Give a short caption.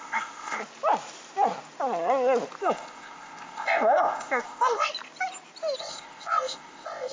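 Cocker spaniel whining and whimpering in a rapid string of short, high calls that rise and fall in pitch, while working at a log.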